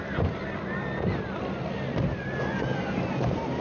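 Powerboat engines running with a steady low drone, with wind on the microphone and several short thumps.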